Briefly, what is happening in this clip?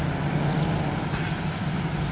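A steady low mechanical drone.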